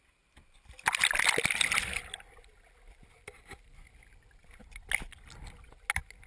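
Sea water splashing over an action camera as it plunges below the surface, a loud rush of about a second, followed by quieter underwater water noise with scattered sharp clicks and knocks against the camera housing.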